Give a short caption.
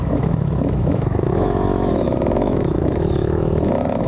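Kawasaki KX125 two-stroke dirt bike engine ridden hard off-road, revving up and dropping back over and over as the throttle opens and closes, heard close from the rider's helmet.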